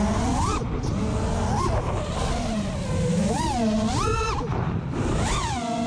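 FPV racing quadcopter's brushless motors (RCX RS2206 2400kv with 5-inch tri-blade props) whining, the pitch rising and falling several times as the throttle is punched and eased, over a steady rush of prop wash and wind. Heard from the GoPro mounted on the quad.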